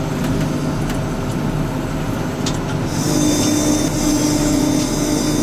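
Case IH Axial-Flow 7088 combine harvester running steadily as it drives along, a constant low engine hum. About two and a half seconds in, a steady high hiss and a higher hum join it.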